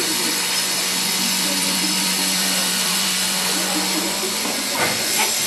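Steady hiss with a low hum and faint distant voices; in the last second, a few short sharp calls from a red-vented bulbul.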